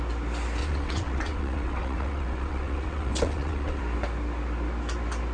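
A few light clicks and soft rustles from a foil trading-card pack and its cardboard hobby box being handled, sparse and faint, the sharpest about halfway through, over a steady low hum.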